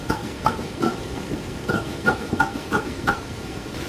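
Scissors snipping through the edge of a sewn fabric seam allowance, a run of about a dozen faint, quick snips at uneven spacing, as one layer of the seam allowance is trimmed shorter than the other to layer the seam.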